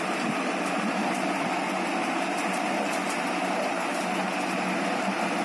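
Steady whirring background noise, even and unchanging, with a few faint ticks.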